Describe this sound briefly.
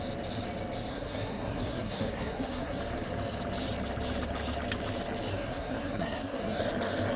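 Drummond metalworking lathe running steadily with a brass bar spinning in the chuck, a continuous mechanical whirr with a faint regular ticking.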